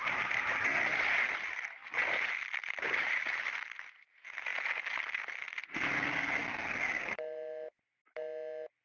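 Loud, harsh, distorted noise with a few brief dropouts, cutting off about seven seconds in. A telephone busy signal follows: a two-note tone beeping about once a second, the sign that the call has been disconnected.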